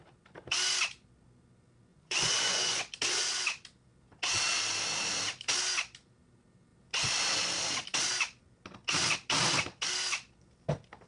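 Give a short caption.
Milwaukee cordless drill with a bit extension drilling holes through a template into corner blocks. It comes as about a dozen short runs of motor whine with quiet pauses between.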